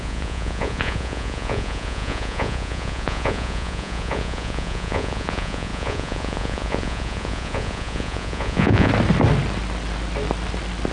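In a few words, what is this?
gunshot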